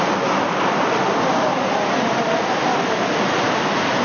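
Crowd of train passengers, many voices talking at once over a steady, even background noise.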